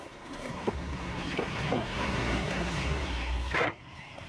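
A motor running with a low rumble, with a few sharp knocks over it; the sound cuts off suddenly near the end.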